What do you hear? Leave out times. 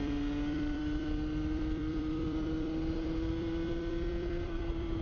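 Rieju MRT 50's two-stroke single-cylinder engine, with its stock exhaust derestricted, running steadily under way as heard from the bike.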